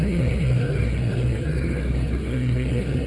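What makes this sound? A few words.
bulldozer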